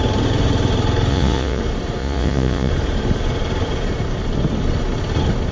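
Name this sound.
motorcycle engine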